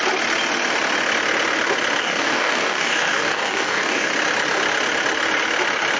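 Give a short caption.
John Deere compact tractor's engine running steadily as the tractor drives along a dirt track.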